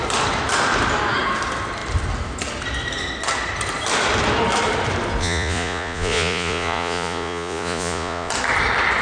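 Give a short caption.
Badminton singles rallies in a large hall: repeated sharp racket strikes on the shuttlecock, with shoes squeaking on the court floor.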